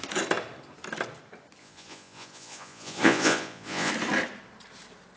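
Handling noises on a workbench: a thin white plastic box and small items being picked up, set down and shifted, in several short clattering, rustling bursts. The loudest come about three to four and a half seconds in.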